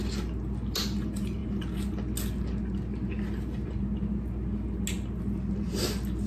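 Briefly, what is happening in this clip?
Wet chewing and lip-smacking from people eating corn on the cob and shellfish by hand: a handful of short, sharp wet smacks at irregular intervals over a steady low hum.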